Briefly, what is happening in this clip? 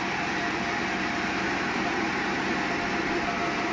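Large sawmill band saw running steadily while a soft-wood log is fed through the blade, the saw's drive engine running under it. The noise holds one even level, with a steady whine through it.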